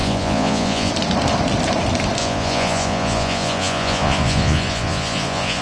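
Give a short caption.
Steady rain pattering and dripping, with fine ticks of drops throughout.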